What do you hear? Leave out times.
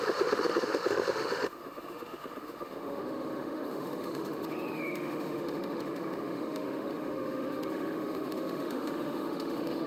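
RC rock crawler's electric motor and gear drive whining steadily at crawl speed, growing slowly louder as it creeps closer.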